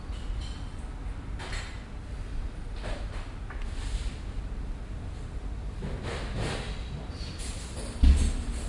cologne, mainzerstr, altenpflegeheim, küche
soundmap: köln/ nrw
küchenarbeit im altenpflegeheim mainzerstr, mittags - geschirr und teller geräusche dazu strassenverkehr
project: social ambiences/ listen to the people - in & outdoor nearfield recordings